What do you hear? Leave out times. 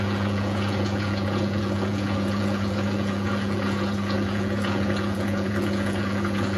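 Beko WDR7543121S washer-dryer mid-wash.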